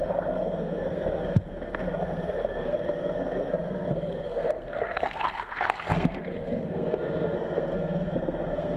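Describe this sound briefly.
Small outboard motor running under way, heard through an underwater camera: a steady engine and propeller drone with churning, bubbling water.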